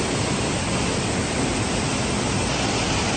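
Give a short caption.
Waterfall: the steady, even rush of falling water.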